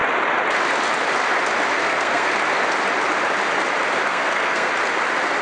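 Audience applauding steadily, then the sound cuts off abruptly near the end.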